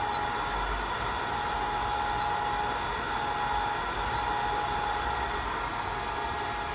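Automatic BGA IC mounting machine's hot-air heater blowing as it heats up: a steady airflow hiss with a constant faint whine.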